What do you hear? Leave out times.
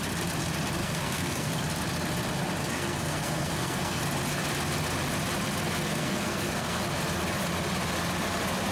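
Kubota DC93 rice combine harvester's diesel engine and machinery running steadily under load as it cuts and threshes rice.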